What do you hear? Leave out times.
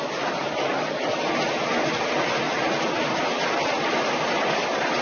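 Industrial egg washing machine running: a steady noise of machinery and water as its elevator conveyor carries eggs up from the loading tank.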